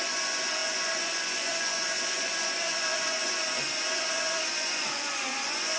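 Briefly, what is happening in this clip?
Magnetic drill's motor whining steadily under load as an annular cutter bores through 1-inch mild steel.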